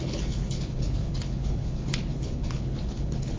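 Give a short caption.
Hand smoothing the protective release paper down over a diamond painting canvas's adhesive: faint paper rustling with scattered light ticks and crackles.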